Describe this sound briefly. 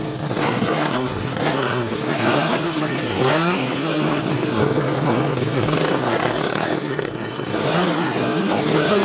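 Several Honda CRF dirt bikes' four-stroke single-cylinder engines running together, revving up and down continuously as they ride around.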